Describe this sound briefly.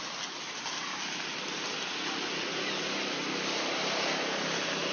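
Outdoor ambience with a motor vehicle going by.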